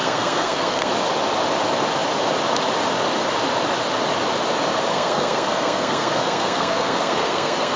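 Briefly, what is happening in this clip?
Shallow rocky stream rushing steadily over stones.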